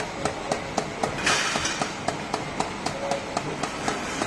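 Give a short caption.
Wooden mallet tapping a perforated brass plate on a wooden block.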